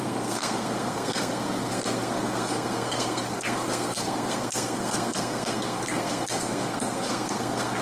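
Close-up chewing of a raw mini pepper spread with cream cheese: a string of irregular crisp crunches and wet mouth clicks, the sharpest about halfway through, over a faint steady hum.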